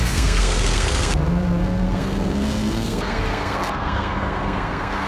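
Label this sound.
race car engine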